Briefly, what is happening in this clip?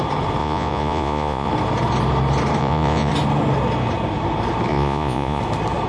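Cabin of a 2004 Neoplan AN459 articulated transit bus heard from the rear seats, its Caterpillar C9 ACERT diesel engine running under way with a steady high whine over the engine hum and scattered rattles.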